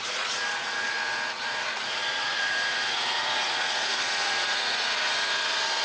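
Hart battery-powered pressurized cleaner running, its pump motor whining under the hiss of the foam spray. The sound dips briefly less than half a second in and cuts off suddenly near the end.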